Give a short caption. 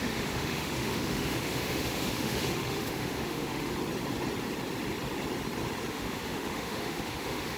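Pacific surf breaking and washing over the shallows, a steady rush of waves.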